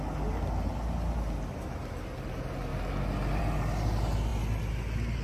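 Road traffic: a motor vehicle passing over a steady low engine rumble, loudest about three and a half seconds in and fading after.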